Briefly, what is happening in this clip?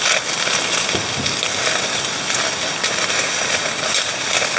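Salted beef tongue slices sizzling on the wire grill of a charcoal shichirin brazier, a steady hiss thick with small crackles and pops from the fire and fat.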